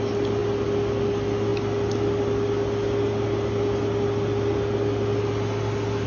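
Window air conditioner running: a steady hum with a low drone and a higher steady tone over an even rush of air.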